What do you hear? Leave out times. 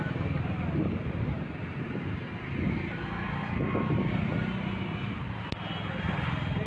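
Indistinct voices of a crowd over the noise of trucks.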